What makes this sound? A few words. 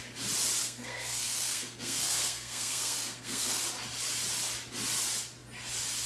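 sliders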